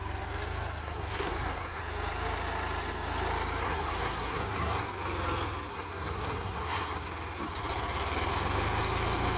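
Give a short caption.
Sonalika DI 745 Sikander tractor's diesel engine running steadily as it drags a levelling blade through loose soil.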